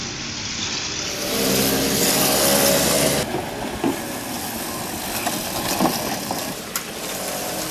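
Small moped engine running and pulling away, its pitch steady. About three and a half seconds in the sound cuts to a noisier stretch of the engine with a few sharp knocks.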